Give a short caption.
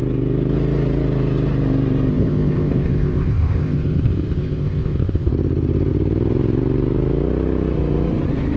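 Yamaha Ténéré 700's parallel-twin engine running as the motorcycle is ridden off-road, its pitch rising and falling with the throttle.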